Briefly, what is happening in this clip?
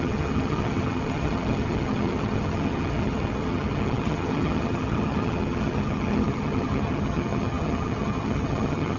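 Flatbed tow truck's engine idling steadily with a constant hum.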